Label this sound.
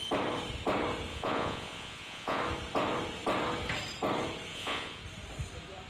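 hammer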